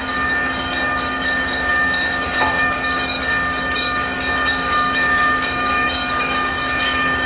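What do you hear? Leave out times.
Railroad grade-crossing bell ringing in rapid, even strokes with the gates down, over the low rumble of an approaching Southern Pacific diesel locomotive creeping toward the crossing.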